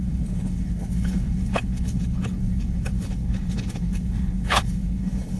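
A pen writing on a sheet of paper: short, faint scratches and strokes as figures and an equation are written out, a few of them louder, over a low steady hum.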